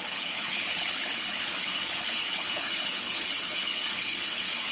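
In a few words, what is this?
water tap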